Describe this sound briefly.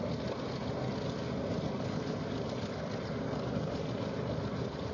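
Engines of WWII-era piston-engined fighter aircraft running steadily on the airfield, a continuous propeller-aircraft engine sound with no breaks or changes in level.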